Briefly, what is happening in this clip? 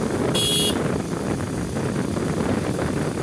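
Steady, loud rumbling noise of a moving vehicle with wind buffeting the microphone.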